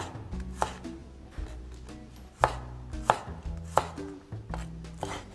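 Chef's knife slicing garlic cloves on a wooden cutting board: a string of sharp, unevenly spaced knocks of the blade against the board.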